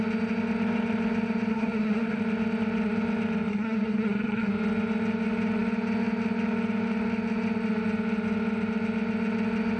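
DJI Phantom quadcopter's electric motors and propellers in flight, recorded by the GoPro riding on the drone itself: a loud, steady buzz with a nearly constant pitch.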